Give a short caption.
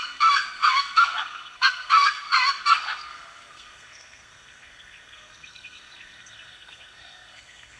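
Early-morning birdsong: many small birds chirping steadily.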